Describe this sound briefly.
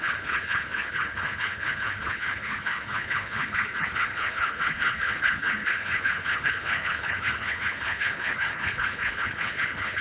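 Onboard sound decoder of an N scale Union Pacific Challenger steam locomotive model, playing a steady, quick, even steam chuff with hiss through its small speaker as the model runs.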